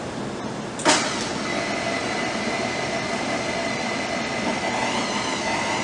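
Waring heavy-duty variable-speed blender starting up with a sudden loud burst about a second in, then running steadily with a whine as it blends Caesar dressing ingredients in its stainless steel jar. Its sound shifts about five seconds in as the speed dial is turned.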